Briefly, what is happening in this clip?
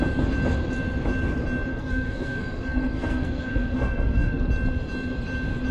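Freight train of loaded flatcars rolling past at steady speed: a continuous rumble of wheels on rail with irregular clacks over the joints, and a steady high tone underneath.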